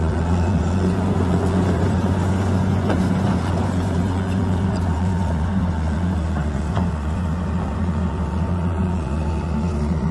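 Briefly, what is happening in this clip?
Tata Hitachi tracked excavator's diesel engine running steadily as it digs, with a faint steady whine over the low drone.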